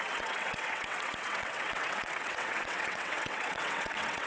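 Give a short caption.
Audience applauding steadily, a dense wash of clapping with sharp individual claps standing out.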